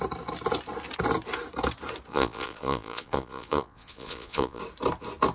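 Orange-handled scissors cutting through fabric with a paper pattern on top: a run of uneven snips and scrapes, about two or three a second.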